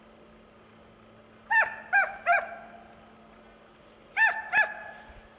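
Drever hound baying while driving game: three short yelps, then two more about two seconds later, each dropping in pitch.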